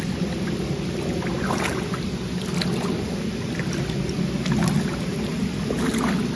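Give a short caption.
Shallow river water sloshing and splashing as a corgi wades through it, over a steady low rush of water, with a few sharper splashes scattered through.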